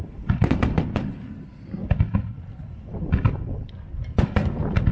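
Aerial firework shells bursting: several quick volleys of sharp bangs about a second apart, over a steady low rumble.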